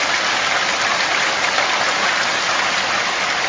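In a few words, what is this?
rain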